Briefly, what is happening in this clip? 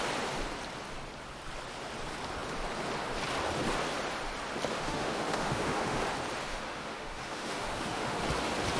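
Sea waves.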